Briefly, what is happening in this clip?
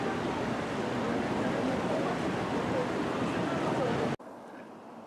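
Steady rush of water running through a shallow, braided creek, with faint distant voices.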